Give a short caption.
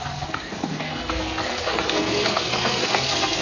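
Veneer splicing machine running as veneer sheets feed through it.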